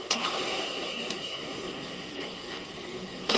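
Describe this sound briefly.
Light clicks and clinks of metal being handled at a bench vise.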